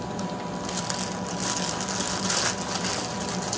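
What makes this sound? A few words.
plastic bag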